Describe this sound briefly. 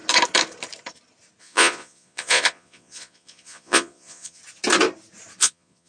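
Scooter variator parts being handled and fitted together by hand: scattered clicks and knocks.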